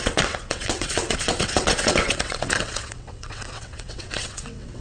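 Tarot cards being shuffled by hand: a quick run of card flicks and slaps for about three seconds, then it stops.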